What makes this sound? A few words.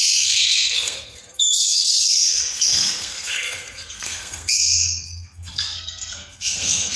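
budgerigar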